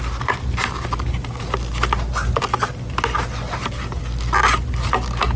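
Scattered light plastic clicks and taps as a clear plastic external ink tank is pushed down and slid into its black plastic holder, the sharpest about half a second in and about three seconds in.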